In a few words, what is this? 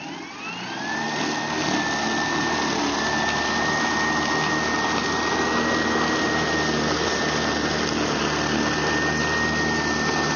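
lawnmower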